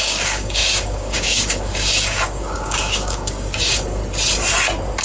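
Distress ink pad rubbed in short strokes over brick-embossed cardstock: a faint, dry, scratchy swish repeating about every half second.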